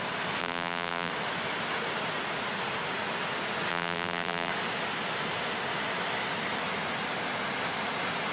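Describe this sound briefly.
Waterfall cascading over rock ledges: a steady, even rush of falling water.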